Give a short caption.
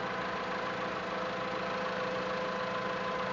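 Side-valve engine of a 1928 Graham-Paige 614, its cylinder head off, being turned over by a bolted-on hydraulic motor.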